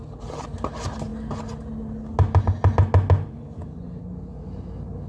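A spoon mixing butter into cookie dough in a bowl, with soft scraping and then a quick run of about six sharp knocks against the bowl about halfway through.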